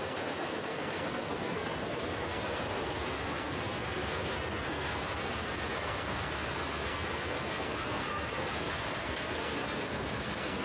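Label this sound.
freight train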